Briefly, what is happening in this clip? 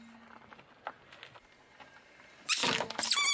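Car tyre crushing toys on asphalt.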